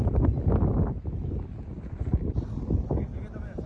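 Wind buffeting the microphone, a loud low rumble coming in irregular gusts, strongest in the first second or so.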